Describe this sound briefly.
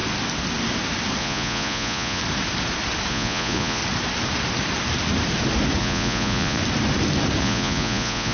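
Steady rain falling on surfaces.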